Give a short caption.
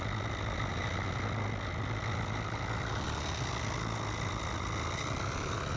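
Home-built single-cylinder oscillating marine steam engine, all on ball bearings and made from an MSS locomotive cylinder, revving fairly hard and running steadily as it drives a 50 mm propeller in a tub of water.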